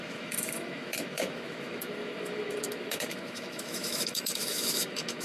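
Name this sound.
spoon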